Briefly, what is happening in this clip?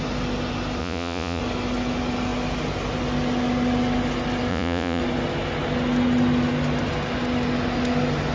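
Class 91 electric locomotive and its coaches running past, a steady electric hum with two held low tones over rolling noise.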